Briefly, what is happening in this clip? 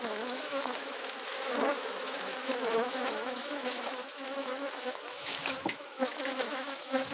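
Honeybees buzzing in flight close around the hives, their buzz wavering in pitch as individual bees pass near. A few sharp clicks cut through.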